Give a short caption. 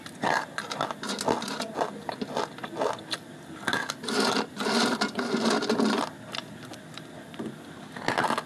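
Dry clay chunks bitten and chewed close to the microphone: a fast, irregular run of sharp crunches and crackles.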